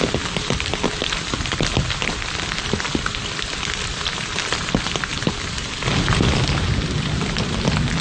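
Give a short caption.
Rain falling on puddles and wet leaves: a steady patter with many separate close drops landing as sharp splats.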